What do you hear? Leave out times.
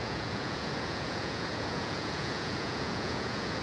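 Saptakoshi River in flood surging through the Koshi Barrage: a steady, dense roar of rushing, churning water.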